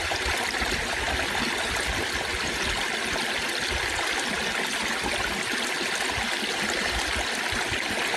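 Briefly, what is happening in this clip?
Small mountain stream running steadily: an even, continuous rush of flowing water.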